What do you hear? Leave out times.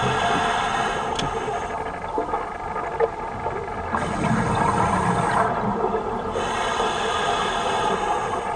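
Scuba diver breathing through a regulator underwater.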